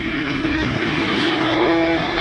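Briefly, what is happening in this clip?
Kawasaki ZX-6R 600 sport bike's inline-four engine through a slip-on exhaust, heard from onboard at track speed. The revs climb and fall repeatedly through the corners, with brief dips at gear changes. Wind rushes over the bike throughout.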